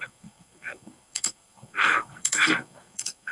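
A few faint, sharp computer mouse clicks, some in quick pairs, over near silence.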